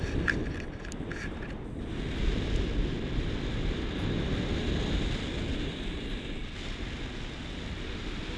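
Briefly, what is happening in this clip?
Wind rushing over an action camera's microphone in flight under a tandem paraglider.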